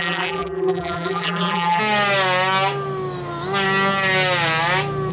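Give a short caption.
Electric hand planer running and shaving a wooden board.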